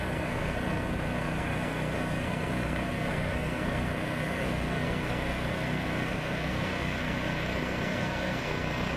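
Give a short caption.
Steady, unchanging drone of running engines, a low hum with a few held tones over it, typical of food truck generators running.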